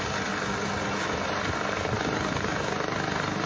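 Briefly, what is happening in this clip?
A distant military helicopter hovering, its rotor and engine making a steady drone, with people's voices underneath.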